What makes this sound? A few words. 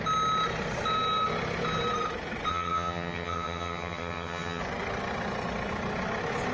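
forklift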